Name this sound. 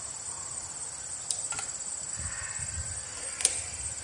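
pliers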